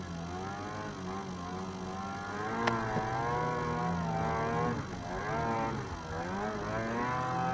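Ski-Doo Summit 600 HO E-TEC snowmobile's two-stroke twin engine revving up and down in several waves while the sled is ridden through snow, with one sharp click about two and a half seconds in.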